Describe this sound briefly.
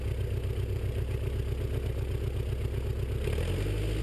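Stampe SV.4 biplane's engine and propeller running steadily as it taxis on grass.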